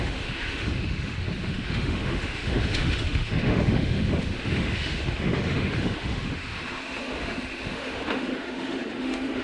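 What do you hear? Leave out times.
2016 Intense Spider 275c mountain bike descending a loose dirt trail at speed: wind rushing over the action camera's microphone and tyres rolling on dirt.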